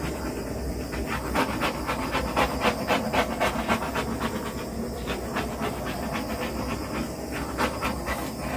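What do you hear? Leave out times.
Handheld butane torch flame hissing with a quick, pulsing flutter as it is swept over wet epoxy resin to pop surface bubbles.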